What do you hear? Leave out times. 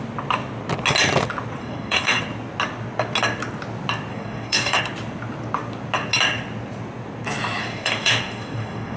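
Ratchet wrench clicking in short runs as a hydraulic hose fitting is tightened.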